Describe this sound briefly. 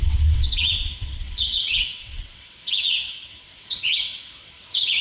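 A bird calling over and over.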